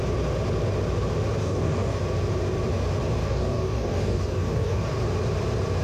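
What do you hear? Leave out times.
The A-10 Thunderbolt II's two General Electric TF34 turbofan engines running steadily, heard inside the cockpit as an unchanging drone with a faint steady whine.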